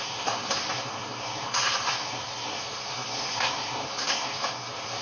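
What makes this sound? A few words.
frying pan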